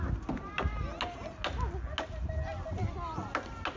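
Playground spring riders rocking back and forth, giving about six sharp, irregularly spaced clicks and knocks.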